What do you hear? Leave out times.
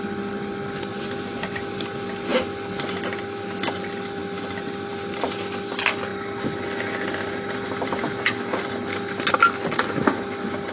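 Scattered light metal clicks and taps from a hex key and spanner working on a mini lathe's compound slide as its angle is reset, over a faint steady hum.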